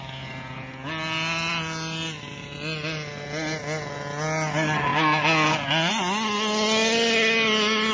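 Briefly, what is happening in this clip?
Two-stroke petrol engine of a 1/5-scale Rovan Losi 5ive-T-style RC truck, dropping back to idle between repeated bursts of throttle that send its pitch up and down.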